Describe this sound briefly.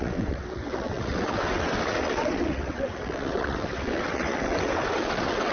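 Sea waves washing in.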